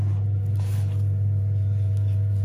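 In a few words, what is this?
mixing bowl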